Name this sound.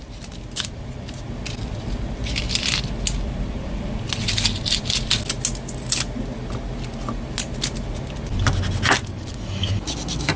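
garlic preparation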